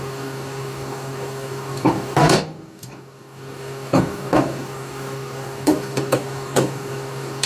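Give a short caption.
Irregular knocks and clicks of a 25-pair telephone cable and its metal-hooded RJ21 connector being handled, coiled and laid on a wooden desk.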